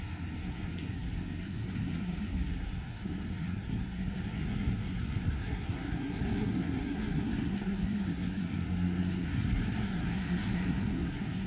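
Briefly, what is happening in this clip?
Street traffic.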